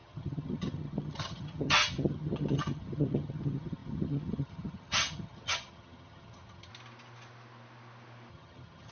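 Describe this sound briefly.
Sharp metallic clicks and clacks of pliers, wire and metal clips on a bathroom scale's sheet-metal base plate, coming singly and in quick clusters. A steady low hum runs underneath.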